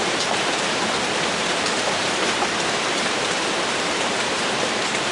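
Steady rain falling: an even hiss with a few faint, scattered drop ticks.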